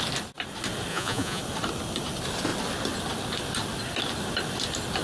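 Irregular light metallic clicks and taps as small parts are handled and fitted on a steel tender chassis, over a steady background hiss, with a brief dropout a little under half a second in.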